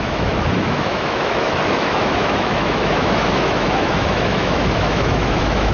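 Sea surf breaking and washing over a rocky foreshore below a sea wall, a steady rushing, with wind buffeting the microphone.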